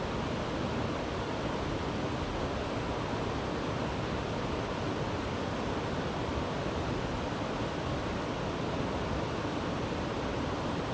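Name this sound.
waterfall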